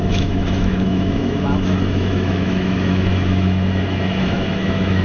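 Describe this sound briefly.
Kubota rice combine harvester running steadily while it cuts and threshes rice: a constant engine drone with a low hum.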